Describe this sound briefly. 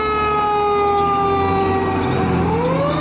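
Fire truck siren wailing.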